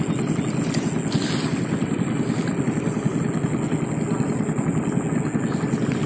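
Steady low rumble of a motor running unseen, unchanging throughout, with a thin steady high whine and a few faint clicks.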